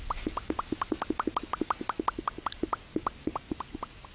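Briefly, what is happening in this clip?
Wet mouth sounds close to an earphone's inline microphone.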